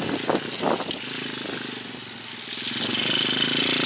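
KXD 612 Pro mini cross dirt bike's small engine running with a steady buzz as the bike rides across the track, easing off about halfway and then growing louder over the last second or so as it comes closer. Two brief thuds about half a second and a second in.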